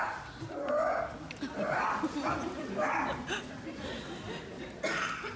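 A person imitating a dog, giving a series of short dog-like cries, each about half a second to a second apart.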